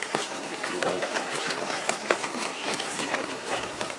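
Footsteps of several people walking, with people's voices talking.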